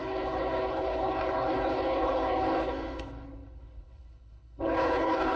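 Diesel freight locomotive's air horn sounding a chord of several notes: one long blast of about three and a half seconds, then a second blast starting about four and a half seconds in.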